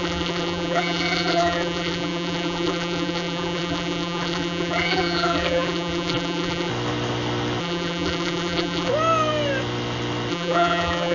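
A young black kitten meowing four times, each short call rising and falling in pitch, over a steady low hum. This is the constant crying the owner suspects comes from being in an unfamiliar place or searching for her mother.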